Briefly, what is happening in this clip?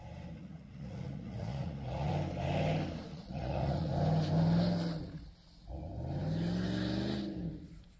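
1996 Jeep Grand Cherokee's 5.2-litre V8, breathing through a Flowmaster Super 44 muffler and a MagnaFlow high-flow cat, revving hard again and again while drifting on snow.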